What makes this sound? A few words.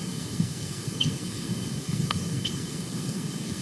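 bird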